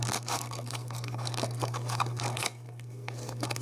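A small cardboard ocarina box being opened by hand, with the plastic-wrapped instrument inside. Paper and plastic crinkle and tear with scattered clicks, and a sharp snap comes about two and a half seconds in. A steady low hum runs underneath.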